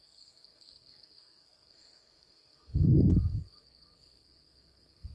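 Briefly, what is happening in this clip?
Insects chirring steadily in a high, faintly pulsing drone.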